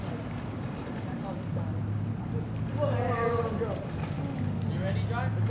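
Outdoor poolside background noise with a steady low hum, and faint, indistinct voices about two and a half seconds in.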